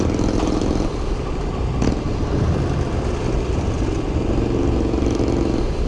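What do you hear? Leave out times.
Suzuki GSX-R600 inline-four sport bike running at road speed in traffic, its engine under a steady rush of wind on the microphone.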